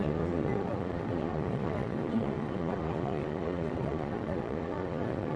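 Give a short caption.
Cabin noise of a New Flyer XN60 articulated natural-gas bus under way: steady engine and road rumble with a steady drivetrain hum, and voices in the background.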